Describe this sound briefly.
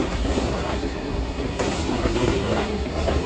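Amtrak Auto Train rolling past close by, from bilevel Superliner cars into enclosed autorack car carriers: a steady rumble, with the steel wheels clicking over the rail joints.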